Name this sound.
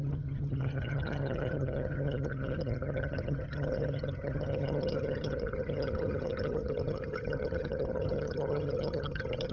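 boat engine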